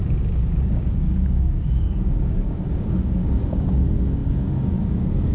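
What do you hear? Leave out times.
Steady low rumble of a car engine and road noise heard from inside the cabin while creeping through stop-and-go traffic, with the sound of surrounding traffic.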